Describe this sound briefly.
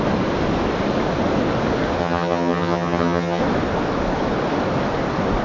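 Steady rush of river water flowing over rocks, an even noise with no change in level.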